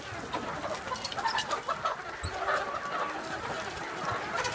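A flock of hens clucking, many short overlapping calls throughout, with a few sharp clicks near the end.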